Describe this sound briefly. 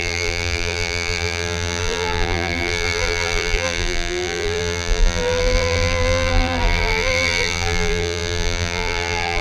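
Electric go-kart motor whining as the kart laps.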